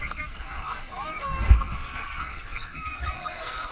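Several rafters' voices chattering and calling back and forth, not close to the microphone, over a low rumble, with one dull thump a little before halfway.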